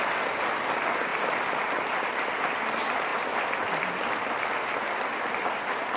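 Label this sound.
applause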